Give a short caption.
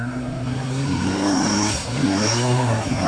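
Small open-wheeled dragster's engine accelerating hard off the drag-strip start line.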